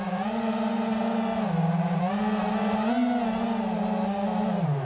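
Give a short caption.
Arris 250B racing quadcopter's brushless motors buzzing loudly, heard from its onboard camera.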